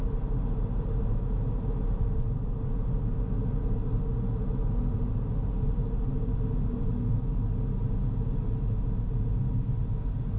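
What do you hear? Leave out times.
Car driving on the road: steady low rumble of tyres and engine.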